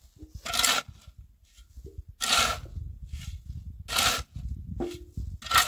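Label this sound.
scraping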